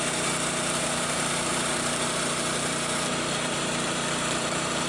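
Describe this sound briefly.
Predator 2000 inverter generator running steadily.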